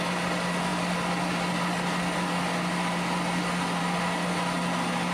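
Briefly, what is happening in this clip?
Creality Ender 3 3D printer running during a print: a steady whirring hum from its cooling fans with a low steady tone.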